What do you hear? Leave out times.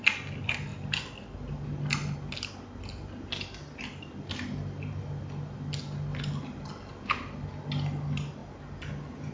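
A person chewing and biting into crispy fried chicken.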